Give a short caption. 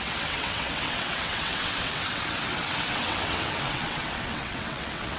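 Wet-street traffic: a steady hiss of rain and tyres on wet road.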